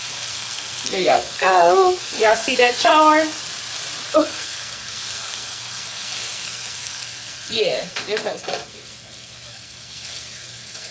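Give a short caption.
Food frying in a pan: a steady sizzle.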